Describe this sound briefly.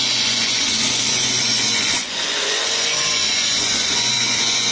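Power-driven drill bit sharpener grinding drill bits: a loud, continuous grinding hiss over a motor whose pitch sags and recovers again and again as it is loaded. It breaks off briefly several times.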